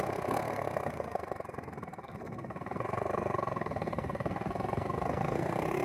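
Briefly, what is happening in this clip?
Single-cylinder four-stroke KXD 125 cc pit bike engine running while ridden.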